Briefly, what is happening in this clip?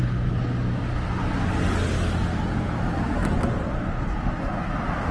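Road traffic passing close by: engine and tyre noise from passing vehicles swells and fades over a steady low rumble.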